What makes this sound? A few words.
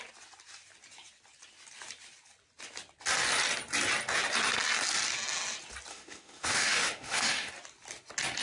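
coins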